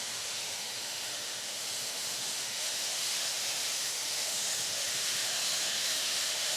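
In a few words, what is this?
foam lance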